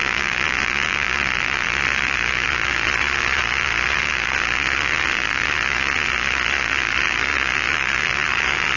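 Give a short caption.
Steady hiss with a low electrical hum underneath: an open radio/broadcast audio channel with nobody talking.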